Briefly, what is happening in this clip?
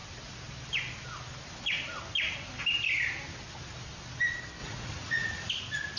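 Chopi blackbird (pássaro-preto) singing.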